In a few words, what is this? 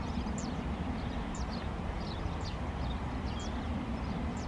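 jet airliner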